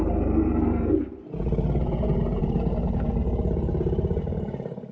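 Two long, low dinosaur roars of a Tyrannosaurus rex: the first breaks off about a second in, and the second follows at once and fades out near the end.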